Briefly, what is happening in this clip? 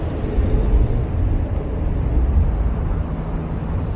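City street ambience: a steady low rumble of road traffic going by.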